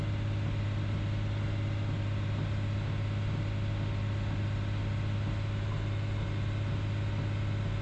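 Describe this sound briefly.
Diesel engine of a crawler pulling a tile plow through the ground, heard from inside the cab as a loud, steady low drone under constant load.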